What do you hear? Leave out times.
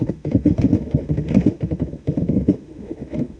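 Typing on a computer keyboard: rapid runs of keystroke clicks with short pauses between them.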